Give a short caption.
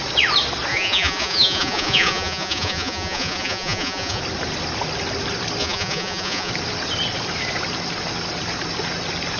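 A thin stream of water pouring and trickling steadily onto a toy tractor.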